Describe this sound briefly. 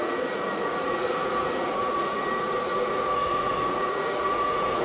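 Upright vacuum cleaner switched on after a few clicks.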